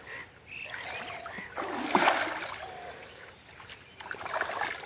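Water splashing and sloshing as a fishing net is dragged through shallow water by people wading, loudest about two seconds in.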